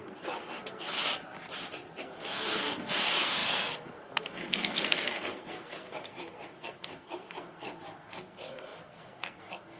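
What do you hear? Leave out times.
Wooden toy train rolling along wooden toy track.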